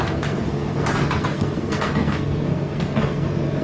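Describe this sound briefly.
Indesit IDC8T3 condenser tumble dryer running mid-cycle: a steady low motor and fan hum with frequent irregular light clicks throughout.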